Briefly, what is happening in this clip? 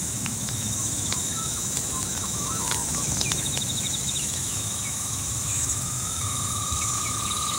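A chorus of insects chirring steadily, several high trills overlapping at different pitches.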